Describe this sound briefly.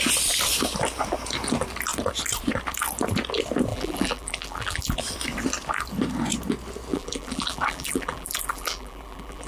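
Close-up eating sounds of a person chewing and biting raw salmon and tuna sashimi with rice, heard through a binaural microphone.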